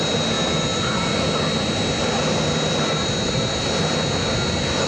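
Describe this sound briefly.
Jet engine running steadily: a loud, even roar with a high, steady whine that holds unchanged.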